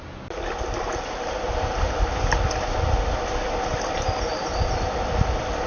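Insects buzzing in a steady high-pitched drone that starts abruptly about half a second in, with wind rumbling on the microphone underneath.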